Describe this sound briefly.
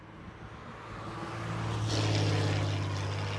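A road vehicle passing by on the highway.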